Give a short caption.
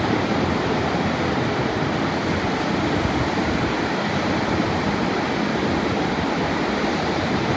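Ocean surf washing onto the beach: a steady, even rush.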